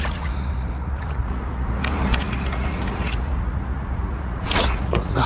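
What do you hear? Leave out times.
Water sloshing and gurgling against a kayak hull over a steady low rumble, with a few light knocks scattered through.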